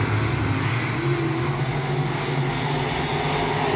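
A pack of dirt-track race cars circling a clay oval, their engines running loud and steady, the pitch wavering slightly as they go around.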